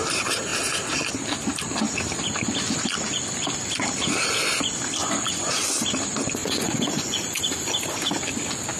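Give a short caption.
Close-up eating sounds: chewing, lip smacks and small clicks as rice and fried silkworms are eaten by hand.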